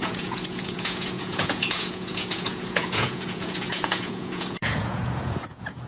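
Small dogs' claws clicking and scrabbling on a tile floor in quick irregular taps, over a steady low electrical hum. The taps and hum stop abruptly about four and a half seconds in.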